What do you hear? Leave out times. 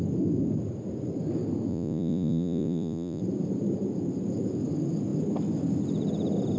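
Outdoor golf-course ambience: a steady low murmur of open-air noise.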